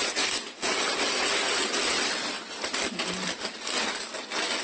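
Plastic mailer bag and the shirts' clear plastic wrapping rustling and crinkling as they are torn open and handled, an irregular run of small crackles.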